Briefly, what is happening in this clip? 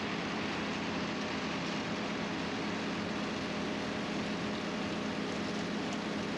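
Haybuster H-1000 "Big Bite" tub grinder grinding round hay bales, powered by a tractor running under steady load: a loud, even mix of engine hum and the mill chewing and blowing hay.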